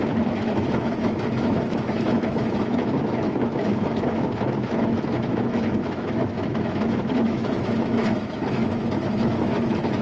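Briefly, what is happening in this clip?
Heavy rain falling on a corrugated zinc roof: a steady, dense patter of many small ticks at an even level.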